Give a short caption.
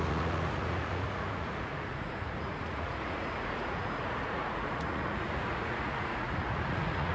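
Road traffic.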